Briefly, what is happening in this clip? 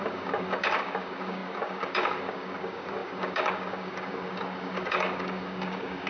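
1919 Economy 2½ hp Model E hit-and-miss engine running.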